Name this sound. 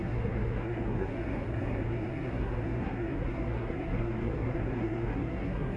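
textile machinery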